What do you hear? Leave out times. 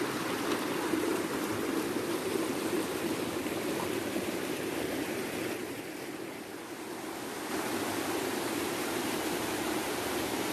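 Shallow rocky river rushing and splashing over boulders in rapids.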